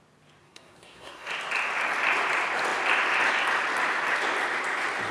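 An audience applauding: the clapping starts about a second in, quickly builds to a steady level and begins to fade near the end.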